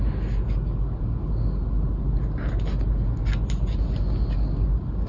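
A few brief paper rustles as the pages and photo cards of an album's photo book are handled and turned, over a steady low room hum.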